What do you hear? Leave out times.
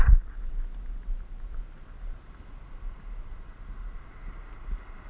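Wind buffeting a body-worn action camera's microphone as a low, uneven rumble.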